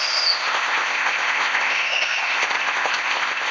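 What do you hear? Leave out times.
Audience applauding loudly.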